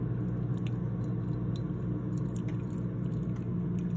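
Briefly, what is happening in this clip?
Coffee maker brewing into a mug: a steady pump hum with many small crackles and sputters from the water.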